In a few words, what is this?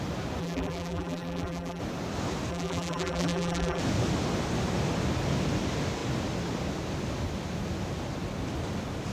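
surf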